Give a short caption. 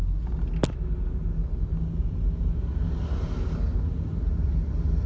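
Steady low rumble of a car driving, heard from inside the cabin.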